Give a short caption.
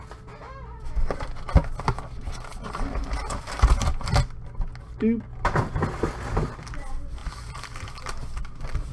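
Foil trading-card packs being torn open and crinkled by hand, in irregular bursts, with the cardboard box and cards rustling between them.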